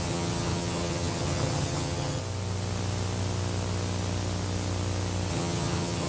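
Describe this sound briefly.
Steady radio static hiss over a low, constant hum, the background noise of an old air-to-ground radio recording.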